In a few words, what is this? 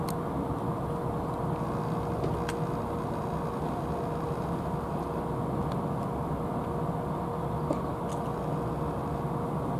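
ambient rumble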